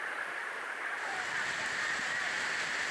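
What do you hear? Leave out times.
Heavy tropical rain pouring onto the street and roofs, a dense steady hiss.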